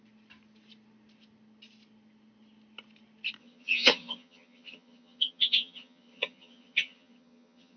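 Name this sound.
clicks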